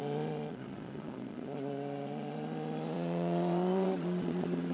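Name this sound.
motorcycle engine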